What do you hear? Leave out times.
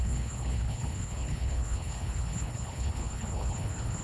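Night insect chorus: a steady high-pitched trill, like crickets, over a low background rumble.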